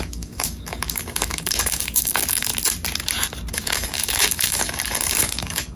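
A trading-card booster pack's wrapper being torn open and crinkled by hand: a dense run of sharp crackles that is thickest in the middle and dies away near the end.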